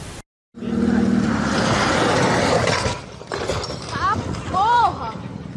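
A short burst of static hiss cuts to a moment of silence. Then comes a loud rushing noise lasting about two seconds, followed by a person's high-pitched exclamations rising and falling in pitch.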